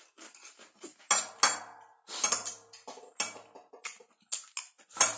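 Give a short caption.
Close-up eating sounds.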